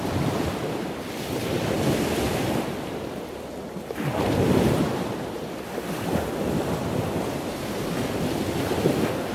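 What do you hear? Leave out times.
Water rushing and splashing along a moving boat's hull at the bow wave, with wind buffeting the microphone.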